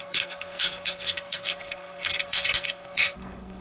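Kitchen knife dicing tomatoes on a cutting board: about ten uneven chopping taps, stopping a little after three seconds in.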